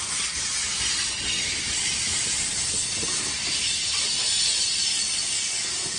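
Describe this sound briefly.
Covered grain hopper cars of a long freight train rolling past close by: a steady hiss and rumble of steel wheels on the rails, with a few short knocks from the wheels.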